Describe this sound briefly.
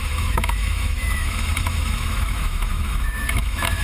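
Airflow buffeting the camera microphone on a hang glider in flight: a loud, steady low rumble of wind. Faint short high chirps come and go.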